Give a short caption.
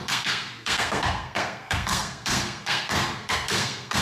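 Tap shoes' metal taps striking a wooden floor in a tap-dance combination.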